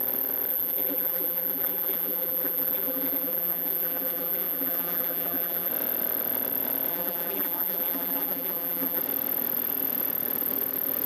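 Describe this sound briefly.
Millport Model 2S milling machine with a step-pulley head and two-speed three-phase motor, running steadily while a face mill takes a power-fed cut across a metal block. A constant high-pitched whine sits over the machine noise.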